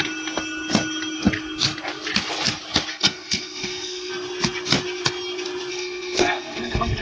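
Hands slapping and kneading lumps of wet clay: sharp slaps at an uneven pace, over a faint steady hum.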